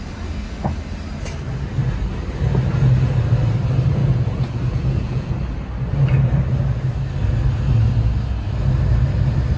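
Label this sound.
machinery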